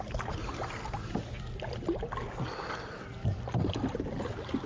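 Handling noise in a plastic sit-on-top kayak while a fish is fought on a baitcasting rod: scattered knocks and taps against the hull, with one loud thump a little under four seconds in.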